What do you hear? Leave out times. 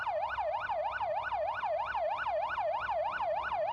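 Police car siren on a fast yelp.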